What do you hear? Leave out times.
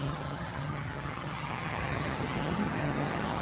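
Wind buffeting the microphone in a low, uneven rumble, over a steady engine drone.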